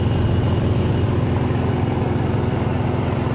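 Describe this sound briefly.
Small 6.5 hp engine running steadily at an even speed, driving a rice milling machine as it hulls paddy into rice and bran.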